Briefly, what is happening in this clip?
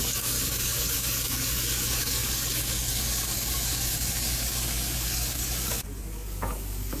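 Calphalon countertop air fryer oven running while cooking cut potatoes.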